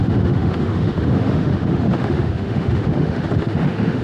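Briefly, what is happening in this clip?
Wind buffeting the microphone, with a dense rumble, during a ride down a toboggan run.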